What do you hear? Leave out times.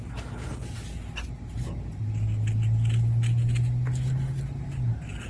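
Fabric scissors cutting a curve through thick layered fabric in a run of short, crisp snips.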